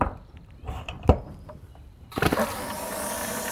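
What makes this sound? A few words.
water hydrant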